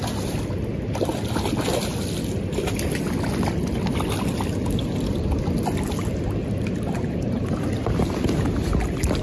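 Steady rushing of a river's current close to the microphone, with a few short, sharp sounds near the end.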